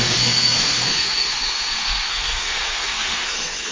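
Steady hiss of background noise with no speech, with a faint high whine in the first two seconds that fades away.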